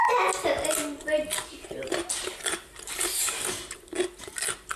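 A short pitched vocal sound at the very start, then a person chewing a crunchy slice of raw vegetable, with irregular wet clicks and crunches from the mouth.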